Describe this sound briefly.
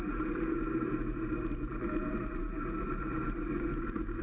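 Motorcycle engine running at cruising speed, heard from the bike itself, its pitch stepping up and down several times as the throttle changes, over a steady rushing noise.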